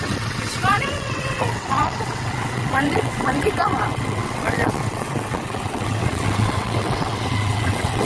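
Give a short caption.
Motorcycle engine running steadily under way, a low hum beneath people talking.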